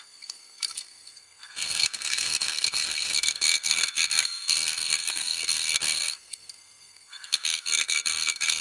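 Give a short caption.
Gouge cutting a spinning willow bowl blank on a wood lathe.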